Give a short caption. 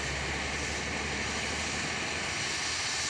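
Helicopter turbine engine and rotor running loud and steady, a high whine over the rush of the rotor.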